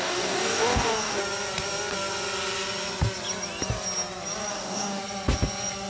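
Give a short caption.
Medicine balls thudding onto artificial turf, a dozen or so dull impacts at irregular intervals as several people lift and drop them, over a faint steady hum.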